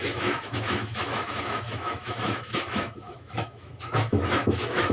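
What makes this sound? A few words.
laundry brush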